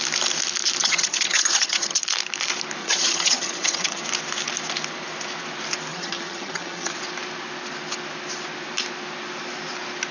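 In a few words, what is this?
foil wrapper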